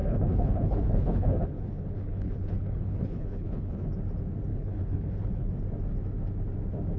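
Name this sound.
bulldozer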